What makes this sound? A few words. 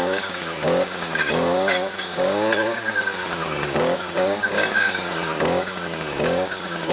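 vehicle engine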